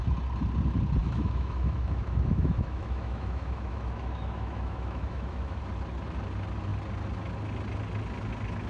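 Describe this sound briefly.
Town street traffic.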